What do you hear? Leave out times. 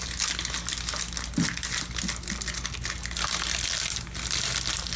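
Cardboard box of Tone cocoa butter bar soap being handled, crinkling in irregular bursts over the steady rush of a running faucet.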